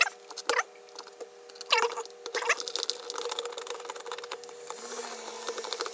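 Rapid, sped-up clatter of hands working the plastic housing and parts of a desoldering gun as it is put back together: quick clicks, taps and scrapes of plastic, running at four times normal speed.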